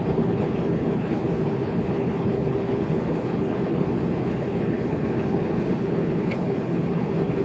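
Steady cabin noise of an airliner taxiing on the ground: a constant rumbling hum from the engines and airflow. Two faint clicks come near the end.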